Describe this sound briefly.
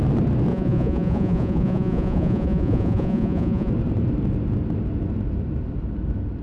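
Loud rumble inside an airliner cabin as the jet lands and slows on the runway.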